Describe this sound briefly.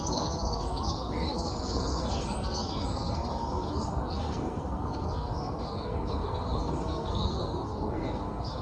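Several songbirds singing, a steady run of overlapping chirps and trills, over a constant low rumble of outdoor background noise.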